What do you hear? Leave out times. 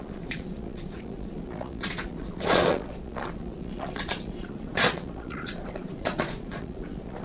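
Close-miked slurping and chewing of chilled ramen noodles in short, irregular bursts.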